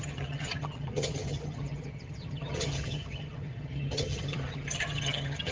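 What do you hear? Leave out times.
Coconut milk trickling and splashing into a stainless steel bowl as wet blended coconut is squeezed by hand through a plastic sieve.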